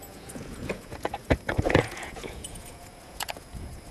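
A bunch of keys jangling and clicking as the scooter's ignition key is handled and taken out, with a few scattered light knocks.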